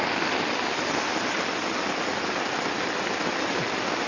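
Heavy rain pouring steadily on the forest, heard from under a tarp shelter.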